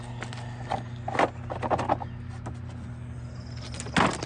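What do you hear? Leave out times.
A hard plastic folding camp toilet being handled and set up on gravel.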